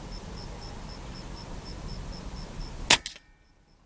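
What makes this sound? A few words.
air rifle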